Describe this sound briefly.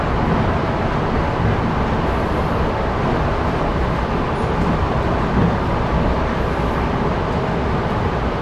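Suburban electric train running at speed, heard from inside the carriage: a steady rumble of wheels on the rails with a faint steady tone above it.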